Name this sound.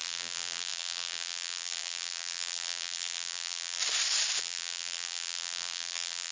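frying food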